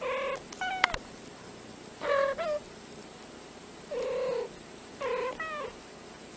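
Short chirping meows from a domestic cat, about five in a row with pauses between, each bending quickly in pitch.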